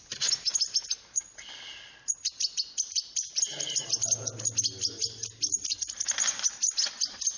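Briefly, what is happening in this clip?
European goldfinch chicks chirping in a rapid, high-pitched stream of begging calls while being hand-fed from a syringe.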